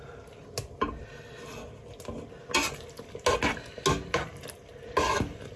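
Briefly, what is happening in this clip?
Metal spoon stirring thick, cooked-down apple pie filling in a metal saucepan, clinking and scraping against the pot.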